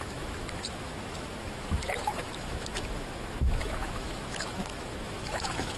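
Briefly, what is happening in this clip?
Kayak paddle strokes in calm water: faint, irregular splashes and drips from the paddle blades.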